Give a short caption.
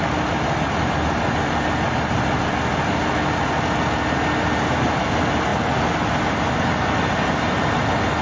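Diesel railcars idling: the engines of a KiHa 189 limited-express set and KiHa 47 local railcars running in a steady drone.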